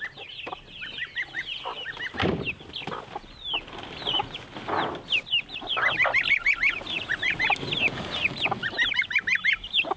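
Chicks and a gosling peeping, with many short, high, falling peeps in quick succession. A single loud thump comes about two seconds in, and bursts of rustling and scraping follow as the pen is moved.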